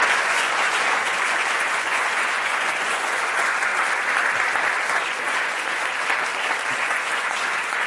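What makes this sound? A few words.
audience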